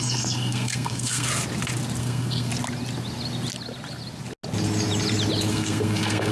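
Outdoor lakeside ambience: small birds chirping faintly over a steady low hum, with a few sharp clicks in the first couple of seconds. The sound drops out for an instant a little past halfway, and the hum comes back with a second, higher tone.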